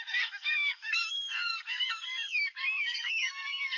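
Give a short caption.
A flock of gulls calling, many squawking calls overlapping.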